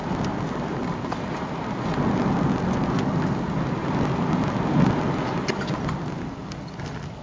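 Road and tyre noise inside the cabin of a Honda Freed Hybrid driving along a city road, a steady low rumble that grows quieter near the end.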